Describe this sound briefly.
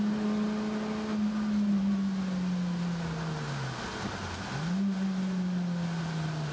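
Peugeot 106 GTI's 1.6-litre 16-valve four-cylinder engine at racing speed, heard from inside the cabin.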